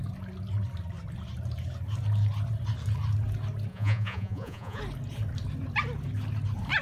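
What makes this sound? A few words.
dog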